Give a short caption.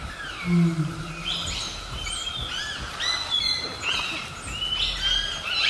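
Jungle ambience.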